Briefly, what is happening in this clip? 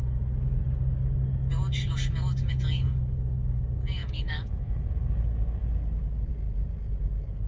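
Car's engine and tyres rumbling steadily from inside the cabin as it drives slowly along a road.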